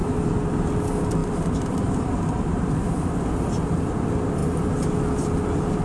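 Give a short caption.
Steady cabin noise of an Airbus A319 in cruise, heard from a window seat over the wing: a constant rushing noise of engines and airflow, with a steady mid-pitched hum running under it.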